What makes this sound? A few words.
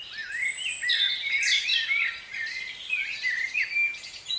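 birds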